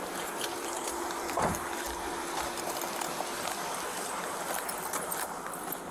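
Roadside night ambience picked up by a body-worn camera: a steady rush of road noise with scattered light clicks and rustles, and one knock a little under one and a half seconds in.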